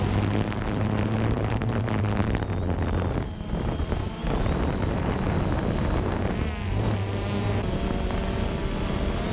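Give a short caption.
Electric motor and propeller of a small foam delta-wing RC plane in flight: a buzzing whine that keeps rising and falling in pitch as the throttle changes and the plane passes.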